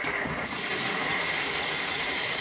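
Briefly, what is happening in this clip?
Steam hissing from a small electric model boiler's valve.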